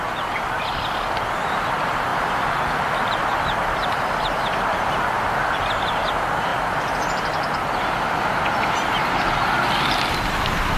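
Steady wind noise at a bald eagle nest, with many short, high-pitched chirps scattered throughout from the eagles.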